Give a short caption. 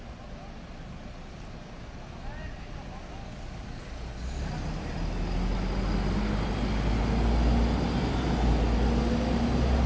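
City bus diesel engine pulling away and passing.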